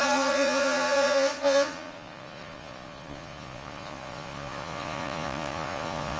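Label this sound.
fire engine siren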